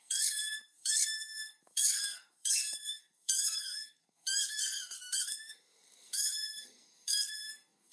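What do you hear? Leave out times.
Dog chewing a squeaky tennis ball.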